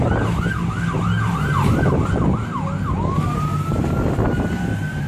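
Police siren in a fast up-and-down yelp, about three cycles a second, switching about three seconds in to a slow rising wail. A steady low engine drone runs underneath.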